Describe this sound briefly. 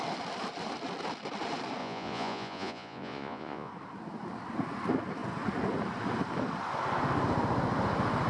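Heavy wind buffeting on a shoulder-mounted microphone while riding a Honda PCX 125 scooter at road speed, covering the engine.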